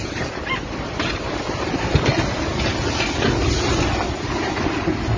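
Strong typhoon wind blowing, a continuous dense rush of noise.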